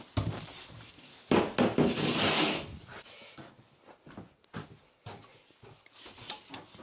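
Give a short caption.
Drywall sheets being handled: gypsum board scraping and rubbing as sheets are shifted and pulled off a leaning stack.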